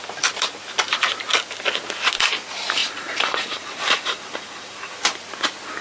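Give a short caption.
Scissors cutting thin clear plastic of a model-aircraft canopy: a run of irregular short snips and crackles as the blades work through the sheet.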